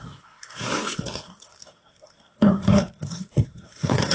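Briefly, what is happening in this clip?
Plastic packaging crinkling and tearing in irregular bursts as it is pulled off a small keyboard controller.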